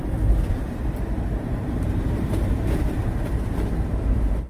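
Steady low road and engine rumble inside a moving camper van's cabin, cutting off abruptly near the end.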